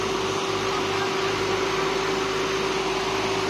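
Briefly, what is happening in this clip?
Indo Farm 3035 DI and Swaraj 744XT diesel tractor engines running hard under load as they pull against each other on a taut chain: a steady engine drone with a low, evenly pulsing throb and a constant high tone.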